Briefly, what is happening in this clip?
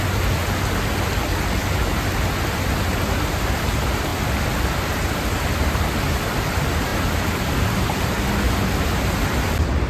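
Steady rushing of a shallow stream spilling over low weirs and stones, with a low rumble beneath.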